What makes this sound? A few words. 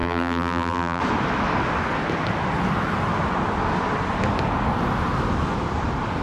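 traffic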